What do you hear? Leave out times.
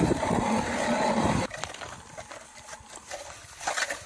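Hand-cranked ice auger boring through lake ice.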